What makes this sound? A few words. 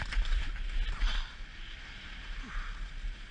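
skis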